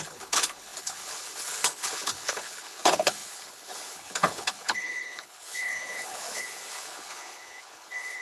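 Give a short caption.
Scattered knocks and clatter with a repeated high beeping.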